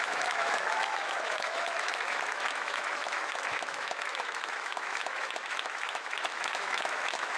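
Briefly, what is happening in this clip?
An audience of several hundred applauding steadily.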